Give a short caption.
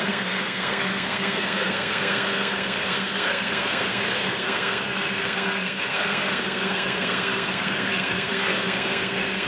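Loaded coal hopper wagons rolling past at a steady speed: continuous wheel-on-rail noise with a steady low hum running under it.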